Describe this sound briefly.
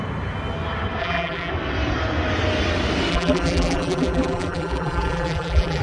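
Turkish Airlines Boeing 777-300 on final approach passing low overhead.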